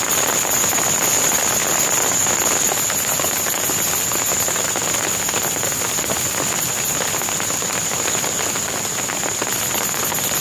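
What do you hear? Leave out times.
Rain pattering on wet swamp foliage under a steady, high-pitched insect trill.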